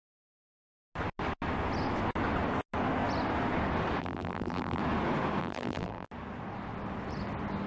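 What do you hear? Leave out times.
Steady, noisy background broken by signal dropouts.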